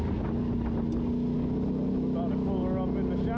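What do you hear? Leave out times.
Can-Am Outlander 850 XMR ATV's V-twin engine, on its stock CVT clutch, running steadily under way at high revs.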